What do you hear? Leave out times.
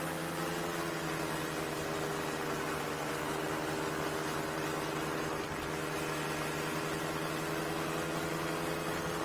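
Paramotor trike's engine and propeller running steadily in flight.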